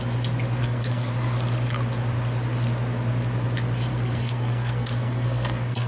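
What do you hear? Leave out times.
Close-miked biting and chewing of corn on the cob with cheese and Cajun seasoning, heard as scattered sharp mouth clicks and crunches, over a steady low hum.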